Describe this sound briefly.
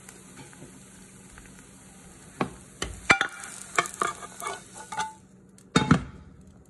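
Clicks and knocks of a utensil against a nonstick frying pan.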